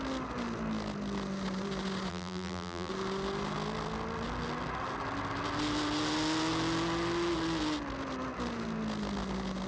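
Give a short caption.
Legend car's Yamaha four-cylinder motorcycle engine heard on board during racing laps. The engine note climbs as the car accelerates down each straight.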